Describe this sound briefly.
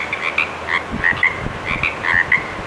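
A chorus of small calling animals.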